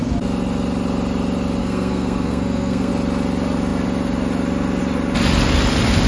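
An engine running steadily at an even idle. About four and a half seconds in, it gives way to the louder rush of churning, splashing water against a hull.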